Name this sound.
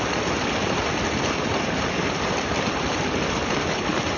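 water pump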